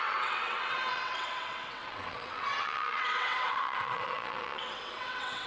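Basketball bouncing on the court during a game, with a few dull thuds over a steady background of short, high squeaks.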